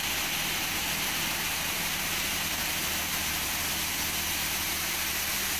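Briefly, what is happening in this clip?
Touchless car wash spray arm blasting a car with high-pressure water.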